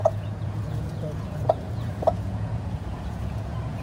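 Rooster giving three short clucks, the second and third close together, over a steady low hum.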